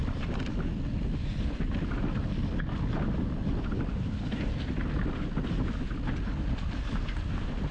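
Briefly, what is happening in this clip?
Wind buffeting the microphone of a mountain bike being ridden on a dirt singletrack trail, with frequent small knocks and rattles from the bike over rough ground.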